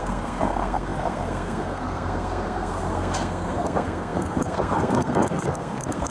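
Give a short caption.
Wind buffeting a body-worn camera's microphone, with footsteps crunching through snow and gear rustling as the wearer walks.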